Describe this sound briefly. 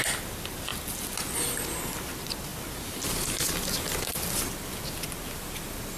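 Small sharp metal clicks and scrapes of watchmaker's tools on a watch case and leather strap.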